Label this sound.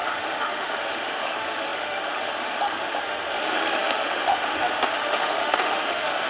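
shortwave radio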